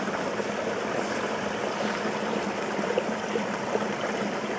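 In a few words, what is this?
stream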